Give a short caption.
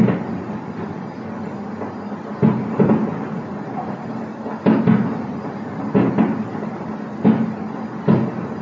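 Distant fireworks shells bursting.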